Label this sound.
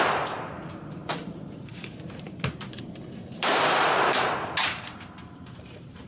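gunshot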